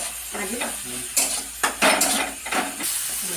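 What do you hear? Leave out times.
Metal spatula stirring and scraping freshly added chopped tomatoes and fried onions around an aluminium kadai, in irregular sharp scrapes over a steady sizzle of the spiced oil on the gas flame.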